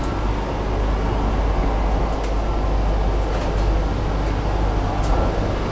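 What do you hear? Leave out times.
Steady low rumble and hiss inside an ETS electric train carriage.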